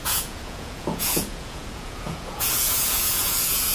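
Aerosol can of 3M Super 77 spray adhesive hissing: two short bursts, then a long continuous spray from about two and a half seconds in. He is laying on a heavier coat than usual for new foam.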